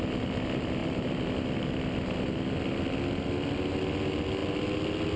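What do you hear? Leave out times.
Paramotor engine and propeller running steadily in flight, a continuous drone.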